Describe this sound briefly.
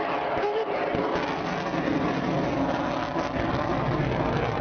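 P-800 Oniks (Yakhont) supersonic anti-ship cruise missile launching, loud.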